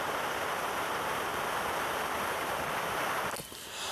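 Triple-jet butane torch lighter's flame hissing steadily as it melts the end of twisted nylon rope. It cuts off with a single sharp click about three and a half seconds in.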